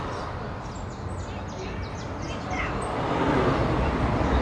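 Street traffic rumble with a quick run of short, high bird chirps about a second in; the traffic noise grows louder near the end.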